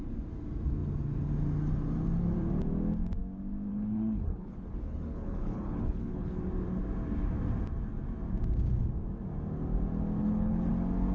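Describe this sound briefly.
Car engine heard from inside the cabin on a race track, accelerating hard several times with its pitch climbing, broken by short dips where gears change.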